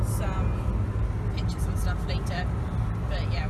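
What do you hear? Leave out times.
Steady low rumble of a car's engine and tyres heard inside the cabin while driving.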